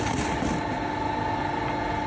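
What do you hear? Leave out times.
Metal lathe running steadily with a constant hum and whine from its drive while a spiral-flute reamer is fed into a hole in a steel block.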